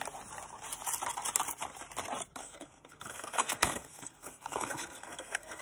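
Irregular clicks, taps and rustling of a box and its packaging being handled as a GoPro suction cup mount is unpacked.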